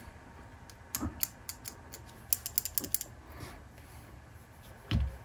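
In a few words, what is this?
small parts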